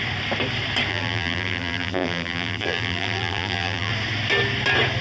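Raw pork pieces sizzling faintly in a wok as a metal spatula stirs them, with about six sharp scrapes and taps of the spatula against the pan, over a steady low hum.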